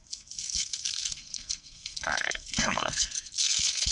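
Trading cards being handled and a plastic card-pack wrapper crinkling, with a louder rip near the end as the pack is torn open.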